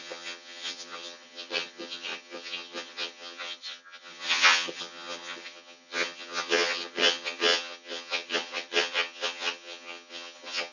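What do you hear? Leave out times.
Close-miked eating sounds of a cream-filled waffle being bitten and chewed: a dense run of crisp crunching and crackling.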